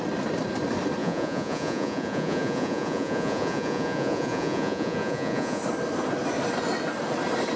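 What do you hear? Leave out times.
Tank cars of a freight train rolling past, wheels clattering and rumbling steadily on the rails, with a constant high-pitched ring running through it.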